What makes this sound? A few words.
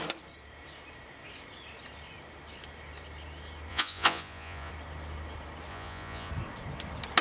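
microwave oven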